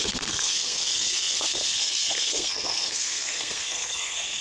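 Steady hiss with faint scrapes and knocks as a large floor tile is shifted by hand and lifted off its mortar bed, with one louder knock or scrape at the start.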